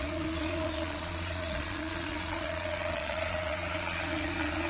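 Paddlewheel pond aerator running: a steady motor hum over the splashing of its paddles churning the water.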